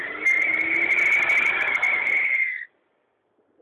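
Car tyres screeching under wheelspin in a burnout: a steady high squeal over rough noise that stops abruptly nearly three seconds in.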